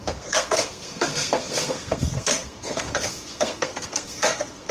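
Repeated sharp metal clicks and knocks as a butane gas canister is handled and seated in the canister compartment of a portable gas stove.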